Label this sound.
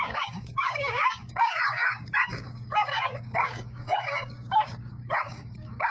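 dog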